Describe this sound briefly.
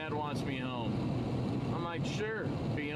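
A man's voice talking in spells over the steady road and engine rumble inside a moving car's cabin at highway speed.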